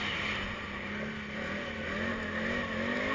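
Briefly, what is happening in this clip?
Can-Am Renegade 800 ATV's V-twin engine under way, its revs rising and falling again and again with the throttle, over a steady rushing noise.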